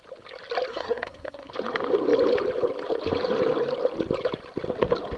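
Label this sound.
water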